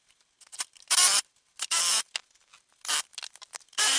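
A few short, separate scraping and knocking sounds, each well under half a second long, as plywood parts are handled and fitted into place.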